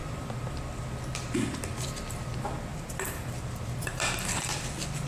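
Metal measuring spoons and a plastic tub of potassium powder being handled: a few scattered clicks, knocks and clinks as the spoon is readied to scoop the powder.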